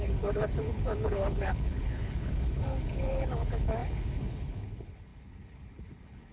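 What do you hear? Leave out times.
Steady low road and engine rumble inside a moving car's cabin.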